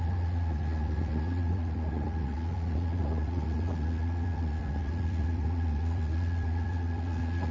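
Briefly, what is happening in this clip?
Open tour boat's engine running steadily: a deep, even drone with a thin steady whine above it.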